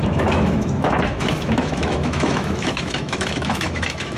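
Twin-shaft shredder's hooked cutters grabbing and tearing a thin sheet-metal container, with a steady rumble under a rapid run of sharp cracks and crunches as the metal crumples and rips.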